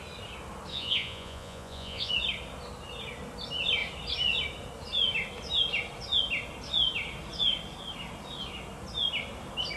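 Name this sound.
bird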